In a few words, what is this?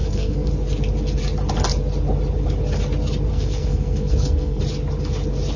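paper towel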